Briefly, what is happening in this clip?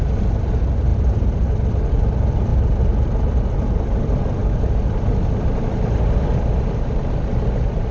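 Grumman Tiger's 180 hp four-cylinder engine running at low taxi power, a steady low rumble heard from inside the cockpit.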